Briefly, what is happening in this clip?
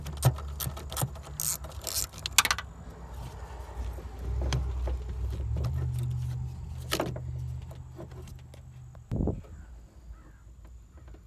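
A wrench ratcheting in quick runs of metallic clicks as the power antenna motor's mounting bolts are backed out.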